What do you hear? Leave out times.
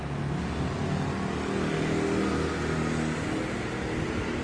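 Town street traffic: cars and motor scooters passing one after another, their engine and tyre noise swelling and fading.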